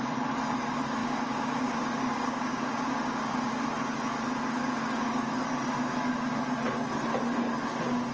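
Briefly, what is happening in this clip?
Printing press for kite paper running with a steady mechanical hum, unchanged throughout.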